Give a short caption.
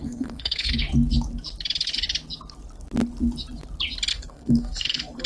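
Small birds at a feeder chirping and calling: a steady run of short, sharp chirps.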